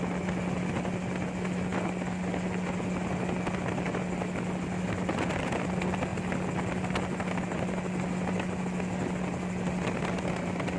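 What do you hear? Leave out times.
Gyrocopter in flight: its engine and propeller run at a constant drone with one steady hum, under a heavy rush of wind.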